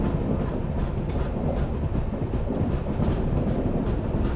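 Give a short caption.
Passenger train running at speed, heard from an open coach window: a steady rumble of wheels on the rails with rapid clicks as the wheels cross rail joints.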